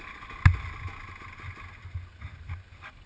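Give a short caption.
ATV engine running as the quad bumps over a rocky trail.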